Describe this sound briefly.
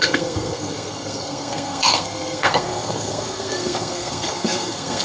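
Wooden spoon stirring and scraping a spice paste frying in oil in a pan, the oil sizzling steadily: the masala being fried down after red chilli powder has gone in. A few sharp knocks of the spoon against the pan.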